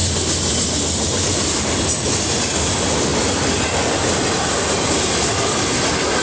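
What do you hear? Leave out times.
Freight cars rolling past over a grade crossing, wheels clattering on the rails with a steady high-pitched wheel squeal.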